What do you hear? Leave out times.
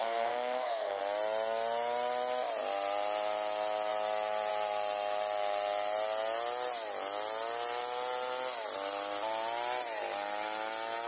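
Two-stroke chainsaw cutting through a felled coconut palm trunk, held at high revs.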